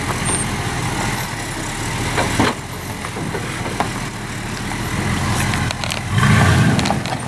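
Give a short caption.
2004 Dodge Ram 2500's Hemi V8 running at low speed as the truck crawls over a rocky trail.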